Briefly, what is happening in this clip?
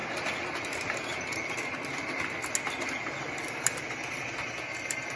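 Two Williams O gauge NW-2 diesel switcher models, wired in series and hauling a nine-car train with four loaded coal hoppers along three-rail track. Their motors and gearing give a steady whir, with scattered sharp clicks from the wheels on the track.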